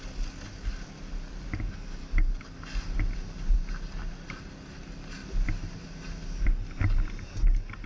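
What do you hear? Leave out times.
Engine-driven hydraulic power unit for rescue tools running steadily.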